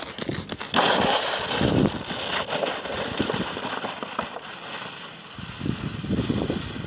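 A plastic saucer sled slaps down onto crusty snow about half a second in as a running child jumps onto it, then scrapes across the hard snow crust with a hiss that fades over about a second as it slides away downhill.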